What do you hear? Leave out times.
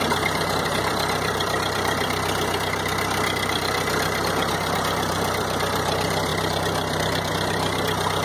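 1952 Ford 8N tractor's four-cylinder flathead gasoline engine running steadily as the tractor drives along.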